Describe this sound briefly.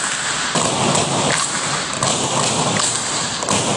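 Tinikling poles knocked on the hardwood gym floor and clapped together in a steady repeating rhythm, with dancers' feet stepping between them.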